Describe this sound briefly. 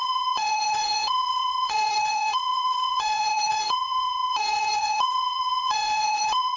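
Girl 16R siren in its alternate mode.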